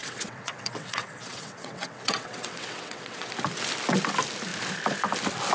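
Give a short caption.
Handling sounds of a pop-up tent being packed up on wooden deck boards: irregular clicks and knocks as spiral deck pegs are pulled from the deck, and rustling as the tent fabric and pole joints are folded.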